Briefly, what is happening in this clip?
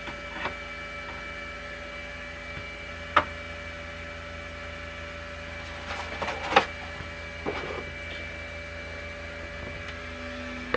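Steady electrical hum under scattered sharp clicks and light knocks as a Hova-Bator incubator's lid is handled and eggs are set into its turner rack.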